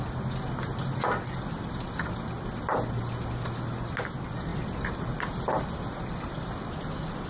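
Pool balls clacking against one another and on the table as they are taken out of a corner pocket and set down: about five sharp knocks spread through the first two-thirds, over a steady hiss.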